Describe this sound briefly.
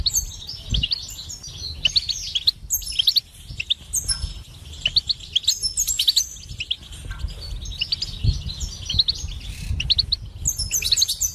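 European goldfinch singing: fast twittering runs of short, high chirps and trills in bursts separated by brief pauses. A few low thuds are heard among the phrases.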